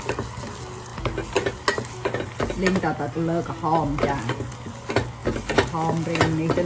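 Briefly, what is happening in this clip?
Food sizzling as it is stir-fried in a pan, with a utensil scraping and knocking against the pan throughout.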